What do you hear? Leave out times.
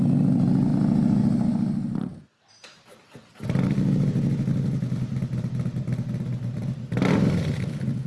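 Harley-Davidson Milwaukee-Eight 131 V-twin with a Feuling 592 cam, running loud through a 2-into-1 exhaust with anti-reversion chambers.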